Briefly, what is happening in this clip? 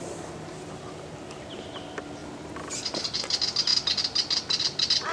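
Wild birds calling: two spells of rapid, high chattering trills.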